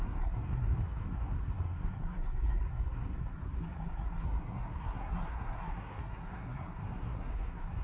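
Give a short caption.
Road noise inside a moving car's cabin at highway speed.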